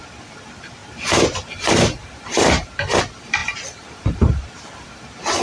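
Tailor's chalk and measuring tools being worked over denim fabric: a run of about eight short scrapes and knocks, starting about a second in.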